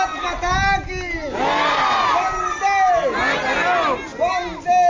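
A crowd shouting patriotic slogans together at a flag salute: loud chanted calls, one about every second.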